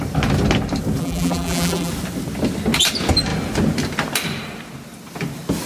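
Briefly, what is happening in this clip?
Small old traction elevator cab travelling between floors. Sharp clicks and knocks come early on.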